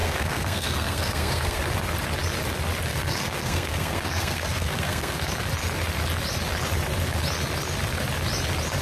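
Steady patter of light rain, with short high chirps repeating every second or so through it.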